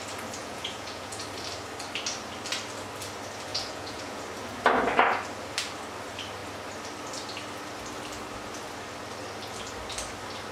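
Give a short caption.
Fritters frying in shallow hot oil in a pan: a steady sizzle with many small crackling pops.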